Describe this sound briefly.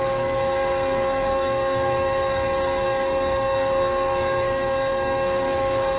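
A steady hum made of several even tones, unchanging throughout.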